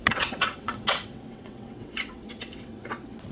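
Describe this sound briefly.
Hand tools working on a small go-kart engine.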